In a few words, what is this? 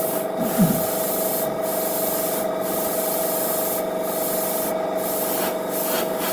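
airbrush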